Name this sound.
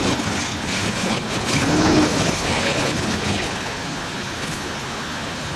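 car exhaust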